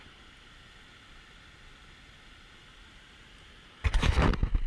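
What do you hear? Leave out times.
Steady rush of water pouring over a low river dam.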